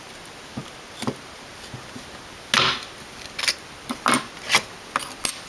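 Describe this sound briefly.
Metal hobby knives and loose blades clicking and clattering as they are handled and set down on a tabletop. The sharp clicks are scattered.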